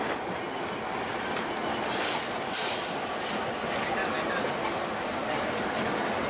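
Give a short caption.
Indian Railways passenger coach pulling out of the station, heard from its open door.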